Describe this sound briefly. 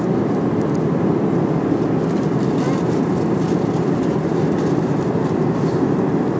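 Steady airliner cabin noise.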